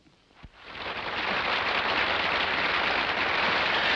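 Studio audience applause, swelling up about a second in and then holding steady and loud.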